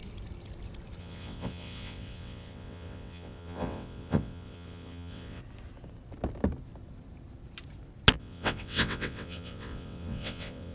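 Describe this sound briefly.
Knocks and clicks of fishing rod and gear being handled on a plastic fishing kayak.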